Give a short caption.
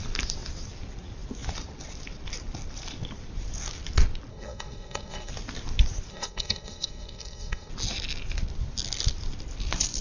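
Paper wrap ties tearing and crinkling as they are peeled off a coiled USB-C charging cable, with scattered rustling and three sharp snaps.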